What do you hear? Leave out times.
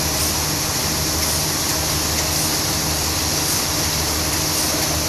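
Toyota 3.5-tonne forklift's engine running with a steady drone as the forklift maneuvers.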